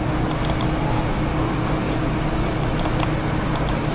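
A handful of faint, scattered clicks at a computer while browsing a registry tree: a few close together about half a second in, more near three seconds and one near the end, over a faint steady hum.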